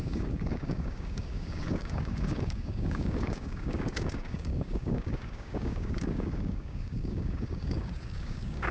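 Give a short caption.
Wind buffeting a helmet-mounted camera's microphone on a fast mountain-bike descent, a loud steady rumble, with tyres running over a dirt trail and scattered clicks and rattles from the bike over bumps.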